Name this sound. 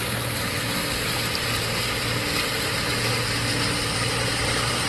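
outboard motor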